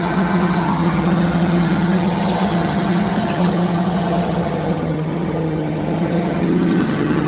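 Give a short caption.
Skid steer loader's engine running steadily from inside the cab as the machine drives and works its loader arms, its pitch shifting a little with load. Two sharp clunks and two short hisses break in along the way.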